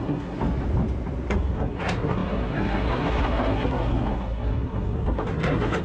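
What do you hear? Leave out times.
Kobelco hydraulic excavator's diesel engine running steadily under load, with irregular knocks and clatter as its bucket works among boulders and rock strikes rock.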